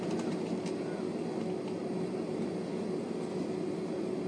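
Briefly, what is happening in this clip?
Jet airliner cabin noise while taxiing: the engines' steady hum with one held tone running through it, heard from inside the cabin.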